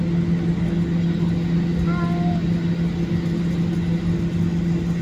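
Steady drone of a Boeing 737-800's CFM56-7B jet engines near idle while taxiing, heard inside the cabin as a constant low hum with a second tone above it.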